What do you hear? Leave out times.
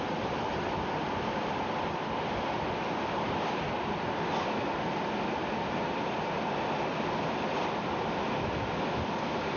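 Car engine running with tyre and wind noise, heard from inside a moving car. The engine hum shifts in pitch.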